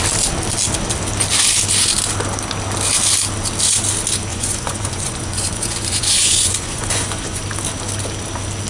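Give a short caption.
A knife slicing a raw onion over a saucepan of stew, the pieces dropping into the broth.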